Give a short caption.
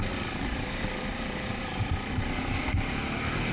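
ATV engine running along a bumpy dirt trail, its pitch rising and falling with the throttle.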